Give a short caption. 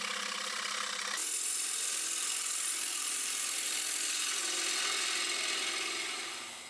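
A gouge cutting the face of a pine disc spinning on a wood lathe.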